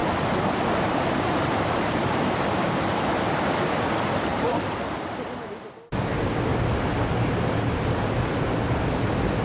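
Steady rush of flowing mountain stream water over rocks. The sound fades down about five and a half seconds in, breaks off for a moment, then a similar steady rush of water resumes.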